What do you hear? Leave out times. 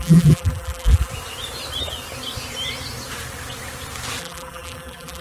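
Honeybees buzzing as they fly in and out of a swarm box holding a newly hived swarm.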